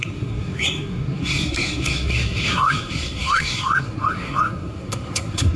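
A green ring-necked parrot calling: a short rising squawk about a second in, then a quick run of five short rising notes around the middle, and another rising call near the end. Sharp clicks come in the last second, over a steady low background rumble.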